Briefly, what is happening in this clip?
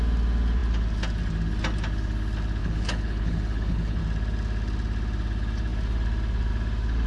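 Volvo EC25 mini excavator's diesel engine running steadily under hydraulic load while digging a trench, its note shifting a little as the arm and bucket move. Sharp clicks and clanks come now and then.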